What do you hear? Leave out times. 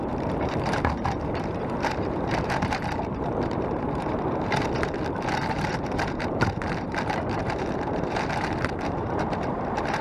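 Steady wind noise on the action camera's microphone while riding a bicycle, mixed with passing road traffic, with frequent short knocks and rattles as the bike runs over the path.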